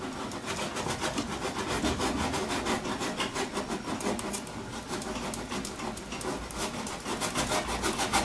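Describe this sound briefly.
Paintbrush scrubbing paint onto stretched canvas in rapid short strokes, a continuous rubbing that swells and fades.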